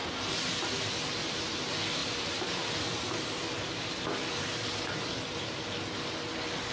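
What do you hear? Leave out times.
Sliced coccinia (ivy gourd) sizzling steadily in hot oil in a frying pan.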